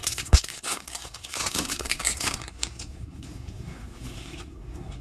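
Foil trading-card pack being torn open, the wrapper crinkling and crackling, with one sharp tap about half a second in. The crinkling dies down after about three seconds to quieter handling of the cards.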